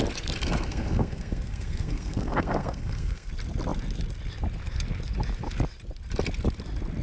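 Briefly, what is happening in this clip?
Wind buffeting the microphone of a GoPro carried down a dirt downhill trail, mixed with the rumble of tyres on dirt and an irregular clatter of the Specialized Demo 8 downhill bike over rough ground, in uneven surges.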